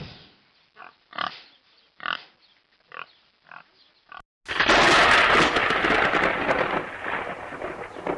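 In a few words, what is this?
pig, thunder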